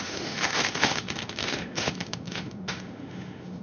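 Foil wrapper of a Panini Mosaic basketball card pack crinkling as it is handled, in several short bursts during the first two seconds, then quieter.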